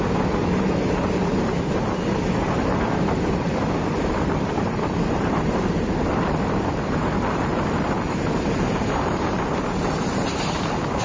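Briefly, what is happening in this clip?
Wind rushing steadily over the microphone on a moving Honda PCX 150 scooter, with the scooter's running and road noise underneath.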